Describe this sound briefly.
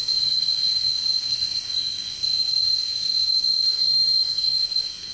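A man's steady, high-pitched whistle with a breathy hiss, imitating a teapot whistling at the boil.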